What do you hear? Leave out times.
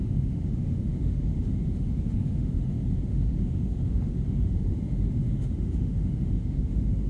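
Steady cabin noise inside a Turkish Airlines jet airliner on its descent to land: an even, low rumble of the engines and rushing air past the fuselage.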